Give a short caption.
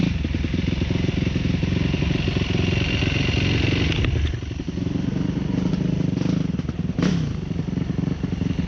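Enduro dirt bike engine running close up, its revs rising and falling as it rides over rough ground.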